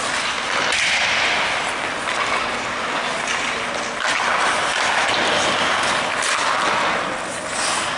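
Ice hockey skates scraping and carving across the ice in swells of hiss, with a few sharp knocks, the loudest about half a second in and again about four seconds in.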